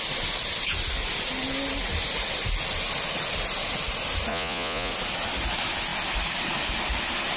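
Steady hiss of rushing water from a waterfall, strongest in the high register, with one brief click about half a second in.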